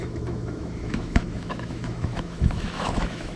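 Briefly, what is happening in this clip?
Scattered knocks and clinks of a dark enamel stockpot being handled and set down on an electric coil-burner stove.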